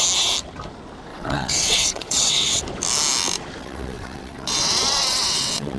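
Wind buffeting the microphone aboard a small fishing boat at sea, with short hissing bursts of up to about a second, every second or two.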